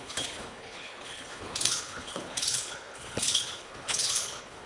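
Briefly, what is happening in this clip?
Ratchet pipe threader being worked on a steel pipe held in a vise, its pawl clicking with each stroke of the handle.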